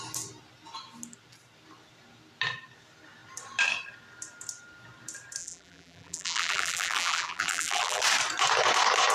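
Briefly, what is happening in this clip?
Glass marbles rolling down grooved wooden ramps and through a plastic funnel and chutes.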